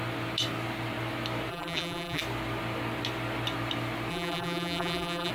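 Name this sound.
multi-tool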